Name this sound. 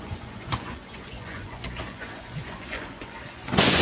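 dog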